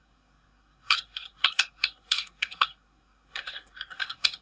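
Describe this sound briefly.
Typing on a computer keyboard.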